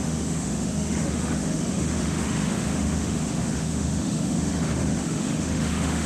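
Steady low drone of a ship's diesel engine, with wind and water noise over it.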